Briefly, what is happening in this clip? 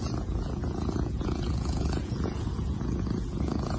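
Scottish Fold cat purring steadily while being stroked on the head.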